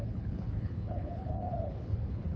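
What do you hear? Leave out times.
Spotted dove cooing over and over, low coo notes coming mostly in pairs in a steady rhythm. Other small birds chirp high a few times.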